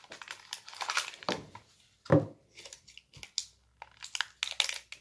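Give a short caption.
Plastic packaging crinkling and crackling as it is handled and pulled at by hand, in irregular crackles.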